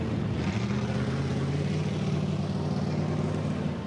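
Argo Avenger 8x8 amphibious ATV's Kohler Aegis LH775 V-twin engine running steadily under load as the machine ploughs through a muddy pond, with water churning and splashing around it. The engine note drops away about three and a half seconds in.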